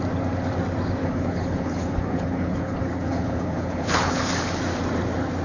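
Steady low engine hum throughout. About four seconds in there is a brief rushing splash as a brown pelican drops into the water.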